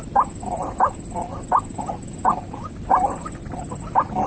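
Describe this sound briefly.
White-breasted waterhen (ruak-ruak) call played from an MP3 lure.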